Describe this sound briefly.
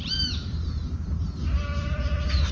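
Outdoor ambience.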